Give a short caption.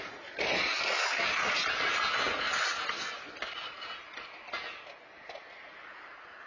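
Car crash picked up by an outdoor security camera.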